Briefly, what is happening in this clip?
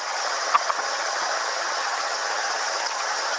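Silence.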